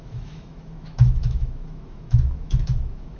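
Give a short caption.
Typing on a computer keyboard.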